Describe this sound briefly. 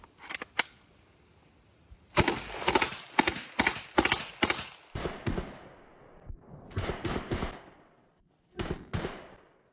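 PPD-40 submachine gun firing 7.62×25mm Tokarev: four single shots.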